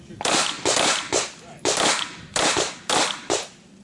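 Semi-automatic pistol fired in a quick string of about seven shots, roughly half a second apart, each followed by a short echo.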